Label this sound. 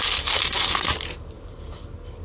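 sticker wrapper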